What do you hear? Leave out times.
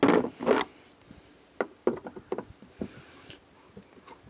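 Hand tools clicking and knocking against a hard plastic radiator cover as small plastic tab screws are worked at with pliers.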